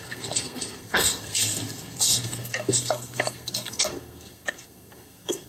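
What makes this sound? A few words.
hand mixing food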